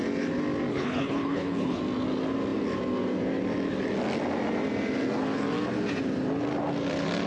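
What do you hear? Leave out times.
Honda Grom's small single-cylinder four-stroke engine running while riding, its pitch drifting slowly up and down with the throttle.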